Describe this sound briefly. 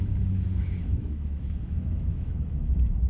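Honda Ridgeline's 3.5-litre V6 running and its tyres working through snow, heard from inside the cabin.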